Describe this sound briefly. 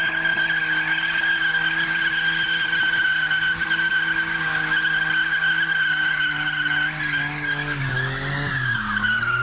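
Opel Kadett C with a 3.0 24v engine doing a long rolling burnout: its spinning rear tyres give a steady high squeal over the engine, which is held at high revs.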